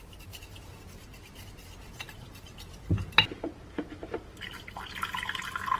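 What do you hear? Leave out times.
Drink being made by hand: scattered taps and clinks of a bamboo scoop and utensils on glass and a metal tea tin.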